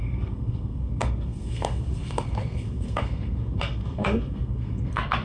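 Silicone pop-it fidget toy bubbles being pressed one at a time: about a dozen sharp little pops at an uneven pace.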